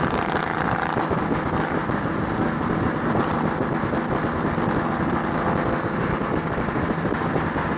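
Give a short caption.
Motorcycle engine running steadily under way, with wind noise on the microphone.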